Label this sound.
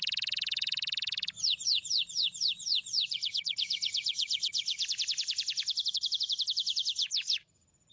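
canary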